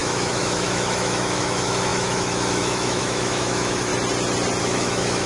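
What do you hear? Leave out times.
Rice-husk grinding machine driven by a 6.5 hp petrol engine, running steadily at a constant speed.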